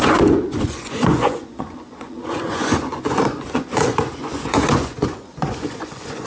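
A delivery parcel being handled and opened: irregular knocks and scrapes with rustling of the packaging.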